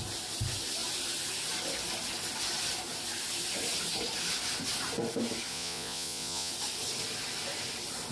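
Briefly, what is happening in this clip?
Handheld shower head spraying water onto a wet puppy in a bathtub: a steady hiss of running spray.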